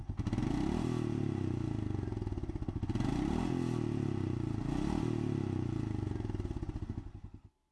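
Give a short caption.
Royal Enfield Meteor 350's single-cylinder engine idling and revved in short throttle blips through its stock exhaust muffler.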